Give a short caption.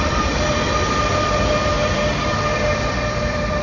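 ÖBB class 1116 Taurus electric locomotive pulling away, its electric drive giving steady whining tones over the rumble of the wheels.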